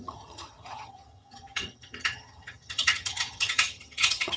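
Black mustard seeds crackling and popping in hot mustard oil in a kadhai. Sparse sharp pops at first turn into dense, rapid crackling about three seconds in as the seeds start to splutter, the sign that the oil is hot enough for tempering.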